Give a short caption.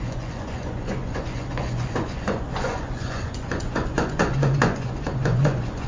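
Steel spoon stirring milk and custard in a stainless-steel saucepan, rubbing against the pan with a few sharper clinks scattered through.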